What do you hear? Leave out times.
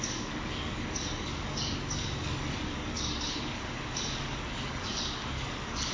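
Milking parlor equipment humming steadily, low and even.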